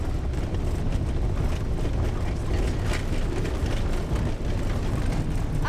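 Loud, steady cabin noise from a Fiat Ducato panel camper van on the move: engine and tyre road noise, heavy in the low end, starting suddenly with the cut to driving.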